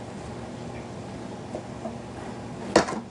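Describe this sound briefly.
A few light taps and clicks.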